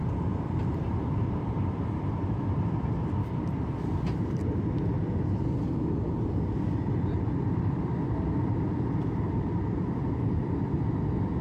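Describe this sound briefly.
Steady cabin noise inside a Boeing 737 coming down to land: the rush of engines and airflow, with a faint steady whine above it.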